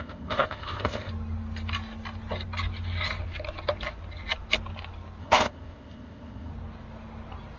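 Stiff plastic blister packaging crackling and clicking as it is handled and a small device is pulled out of it, with one sharper click about five seconds in.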